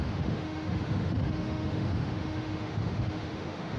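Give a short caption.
Wind buffeting the microphone in loud, irregular gusts over a steady rushing background, with a faint steady hum that comes and goes.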